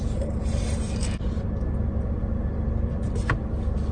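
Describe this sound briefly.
Mukbang eating sounds: chewing fried food.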